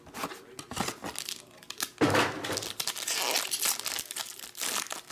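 Foil trading-card pack crinkling and being torn open by hand, with irregular rustles and the loudest tearing burst starting a little under two and a half seconds in.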